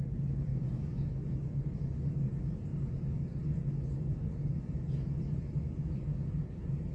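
Steady low hum of room background noise, unchanging throughout, with only a few faint light handling sounds.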